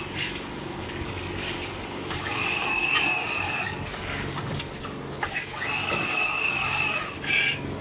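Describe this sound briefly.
Automated vape cartridge assembly machinery running with a constant hum.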